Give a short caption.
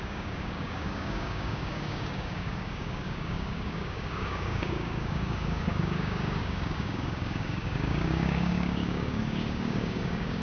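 Steady low rumble of road traffic and the car's own engine, heard from inside a car creeping in slow traffic.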